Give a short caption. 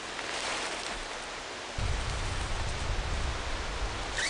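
Rustling of nylon bivy-tent fabric and tall grass as the tent is handled and its pole threaded, over a steady outdoor hiss.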